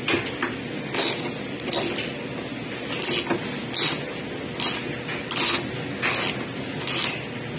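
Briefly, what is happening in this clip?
Hand work on a front-loading washing machine's parts during a bearing change.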